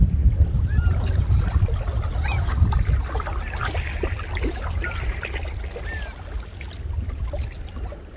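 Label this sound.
waves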